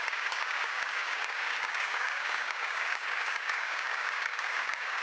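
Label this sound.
applause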